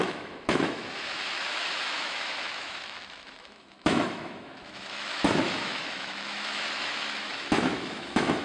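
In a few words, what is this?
fireworks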